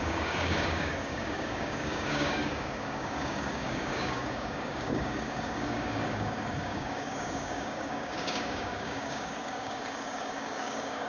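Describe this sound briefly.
Railway turntable turning with the C58 239 steam locomotive aboard: a steady mechanical hum and a high hiss, broken now and then by a single short clank.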